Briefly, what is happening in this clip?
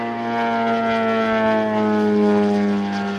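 Engine and propeller of a giant-scale Extra 330SC aerobatic model plane in flight.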